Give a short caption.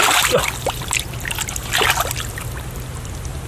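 Hands splashing and scooping in shallow muddy water: a few short splashes.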